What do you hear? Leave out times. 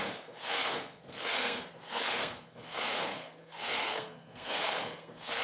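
Flatbed domestic knitting machine, its carriage pushed back and forth across the needle bed, knitting one row per pass.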